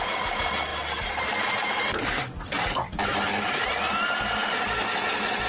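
Kayser electric sewing machine running, stitching a dinghy seat cover. It stops briefly twice about halfway through, then runs on with a rising whine as it speeds up again.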